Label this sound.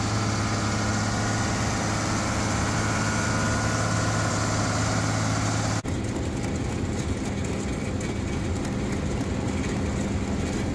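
tractor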